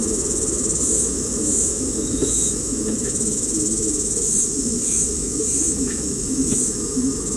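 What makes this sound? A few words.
insect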